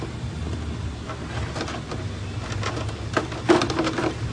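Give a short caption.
Hands handling and shifting a painted polycarbonate RC car body on a workbench.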